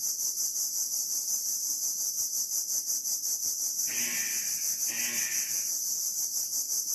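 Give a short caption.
Loud, steady cicada chorus.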